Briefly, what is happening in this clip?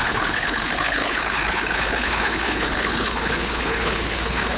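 Farm tractor engine running steadily while the tractor works through deep mud.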